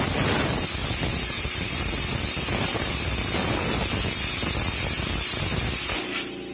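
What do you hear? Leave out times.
Self-blowing plasma cutter (Taiwan Power CUT40B) cutting through thick steel.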